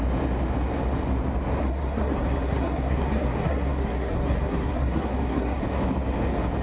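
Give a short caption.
Passenger train running at speed, heard from inside the carriage: a steady low rumble with an even rushing noise over it.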